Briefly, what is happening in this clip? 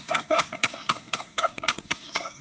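Two men laughing uncontrollably.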